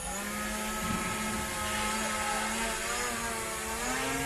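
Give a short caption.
Quadcopter drone's propellers and motors whining as it hovers overhead, a buzzing hum whose pitch wavers up and down as the motors adjust speed.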